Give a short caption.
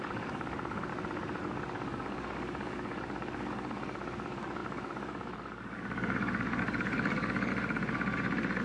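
Komatsu mini excavator's diesel engine running under load as it digs.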